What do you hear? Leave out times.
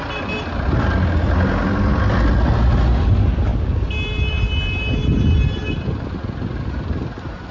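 City street traffic: engines running and tyres on the road.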